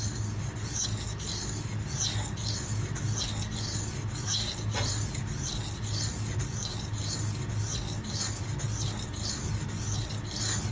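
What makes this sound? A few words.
knife sharpening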